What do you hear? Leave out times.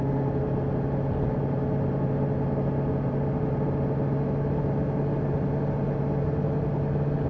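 Kawasaki H2 SX SE's supercharged inline-four with an Akrapovič exhaust, heard while riding.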